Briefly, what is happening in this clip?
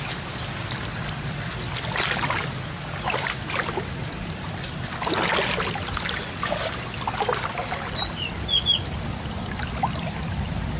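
Shallow muddy water splashing and sloshing as a person wades and works their hands in it, in irregular bursts with quieter stretches between.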